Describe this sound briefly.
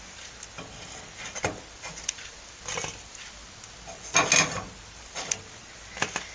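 Light clicks and scrapes of a utensil and fingers against a non-stick appe pan as steamed rice cakes are lifted out of its wells one by one, with a few louder clatters.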